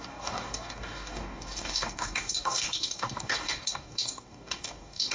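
Hot frying oil crackling and popping in quick, irregular bursts from about one and a half seconds in, spitting because a little of the watery marinade splashed into it; wet fish pieces are squelched around a plastic bowl by hand.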